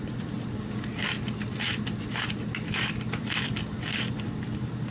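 Wooden pepper mill being twisted to grind peppercorns: a run of irregular, crunchy clicks over a low steady hum.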